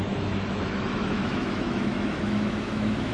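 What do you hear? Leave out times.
Low, steady engine drone from the machinery of an inland cargo ship working its deck crane to lift a car.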